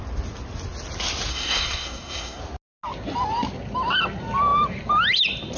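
Baby macaque giving a run of short, high cries that sweep steeply upward in pitch, the shrillest and loudest near the end. Earlier, about one and a half seconds in, comes a second or so of hissing noise.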